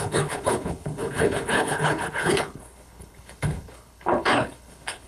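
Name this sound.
pipe deburring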